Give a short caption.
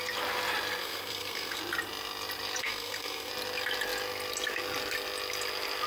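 Small tabletop water fountain trickling faintly, with scattered soft drips over a steady low hum.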